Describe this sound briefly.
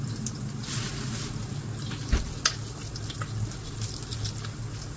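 Sliced onions and green chilli frying in oil in a stainless steel pot, with scattered small crackles and pops over a steady low hum.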